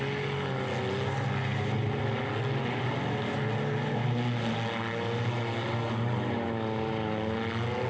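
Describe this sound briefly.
Several modified front-wheel-drive race car engines running hard at once on a dirt track. Their overlapping pitches keep rising and falling as the cars accelerate and lift.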